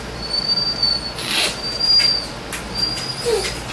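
A dog whining in three thin, high-pitched whines, each under a second long. It is a hungry dog waiting to be fed. A short rustling burst comes about one and a half seconds in.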